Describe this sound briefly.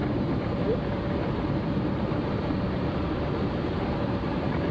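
Steady in-cabin noise of a Volkswagen Gol driving on a rain-soaked road: engine and tyres on wet asphalt blending into an even hiss and rumble.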